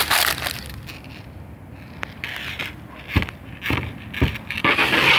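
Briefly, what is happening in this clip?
Footsteps crunching through dry fallen leaves and grass, with scrapes, sharp clicks and knocks from objects being handled.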